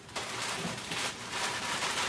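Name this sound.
frying pan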